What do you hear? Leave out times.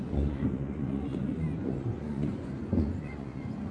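Legoland Windsor Hill Train carriages rolling past on their rails with a steady low rumble and occasional knocks from the wheels over the track, with people's voices in the background.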